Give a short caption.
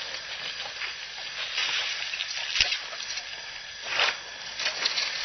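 Water sloshing and splashing at a waterhole as African elephants drink and move along the edge, with scattered small clicks over a steady high-pitched whine.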